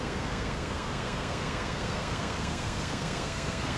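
White-water rapids of a fast mountain river rushing over boulders, close by: a loud, steady rush of water with no pauses.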